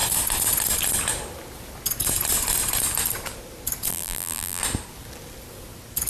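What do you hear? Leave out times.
Hair-cutting scissors snipping through hair over a comb.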